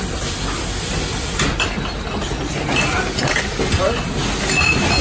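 Sparkling-wine disgorging line running: a steady mechanical hiss and clatter, with glass bottles clinking along the conveyor and scattered clicks from the machine.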